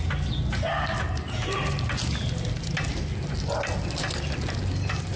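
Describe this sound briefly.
Outdoor street ambience.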